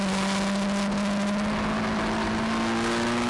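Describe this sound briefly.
Sport motorcycle engine running under way at low road speed.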